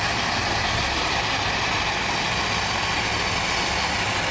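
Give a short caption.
Diesel engines of a backhoe loader and trucks running steadily.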